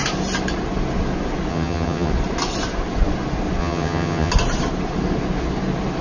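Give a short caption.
Metal spoon scraping and clinking against a stainless steel bowl while scooping out curry, in four short bursts, over a steady low background hum.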